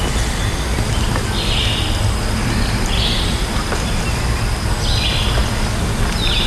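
Caperlan WXM 50 popper being twitched across the canal surface on a topwater retrieve: faint splashy pops about every second and a half, over a steady low outdoor rumble.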